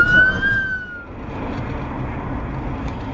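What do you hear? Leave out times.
Ambulance siren wailing, its pitch sweeping slowly upward.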